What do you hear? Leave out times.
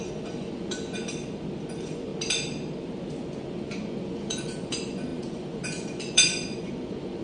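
Forks and spoons clinking and scraping on plates as two people eat, in irregular clicks.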